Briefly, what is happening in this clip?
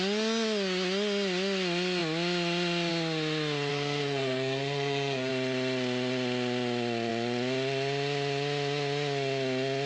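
Stock Stihl MS290 two-stroke chainsaw running at high throttle while cutting through a log.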